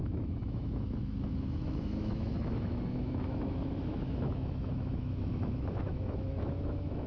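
Motorcycle engine running on the road under heavy wind buffeting on the microphone, the engine note easing as the bike slows for a bend and rising again near the end.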